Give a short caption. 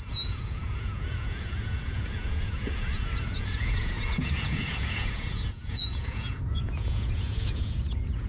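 Wild birds calling.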